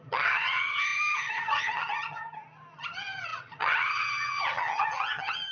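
A toddler shrieking with laughter: two long, loud, high-pitched shrieks, the second starting a little before halfway.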